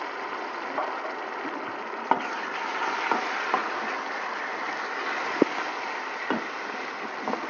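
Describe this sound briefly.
Sliced onions and garlic-ginger paste sizzling steadily in hot oil in a metal pot, with scattered sharp pops and knocks as a wooden spoon stirs. The onions are at the browning stage of frying.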